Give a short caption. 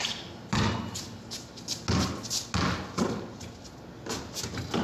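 Basketball bouncing on a concrete court as a player dribbles and shoots.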